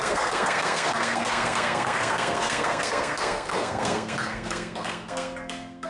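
A small group of people clapping and applauding, dying away over the last second or two.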